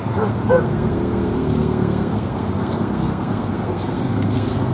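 Steady low engine drone of a motor running nearby, holding an even pitch.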